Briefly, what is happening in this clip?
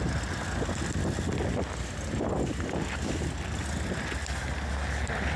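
Strong wind buffeting the microphone in a blizzard: a continuous low rumble with irregular gusts surging louder.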